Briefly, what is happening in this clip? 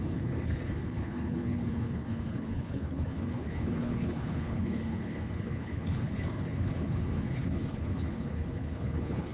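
Plaxton Centro single-deck bus heard from inside the passenger saloon while under way.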